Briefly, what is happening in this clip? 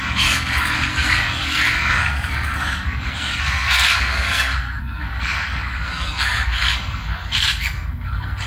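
A flock of parakeets roosting in a tree, squawking and screeching non-stop, with many harsh calls overlapping into a dense chatter.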